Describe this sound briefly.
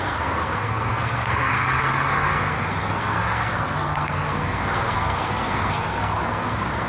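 Open-country ambience.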